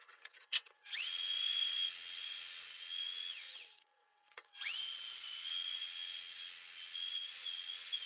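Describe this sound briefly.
Handheld electric router routing chambers in a wooden guitar body.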